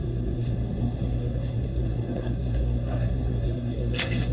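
Ballpoint pen writing on a paper label, faint scratching strokes, over a steady low electrical hum, with a sharper paper rustle about four seconds in.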